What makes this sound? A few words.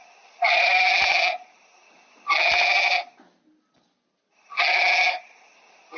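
goat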